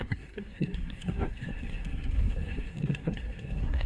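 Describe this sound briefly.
Muffled underwater sound of a freediver swimming along a reef with a speargun: a low churning rumble of water moving past the camera housing, with scattered clicks.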